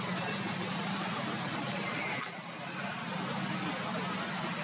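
Steady outdoor background noise with a low, constant hum, and a single sharp click about halfway through.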